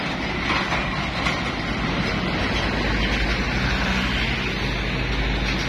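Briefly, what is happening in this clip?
Road traffic passing close by: diesel trucks, cars and motorbikes, with steady engine and tyre noise.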